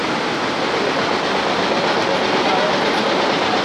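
Steady rushing of a fast whitewater river in a gorge, an even roar without a break.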